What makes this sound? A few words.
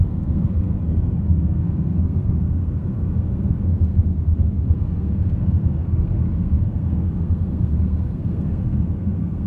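car interior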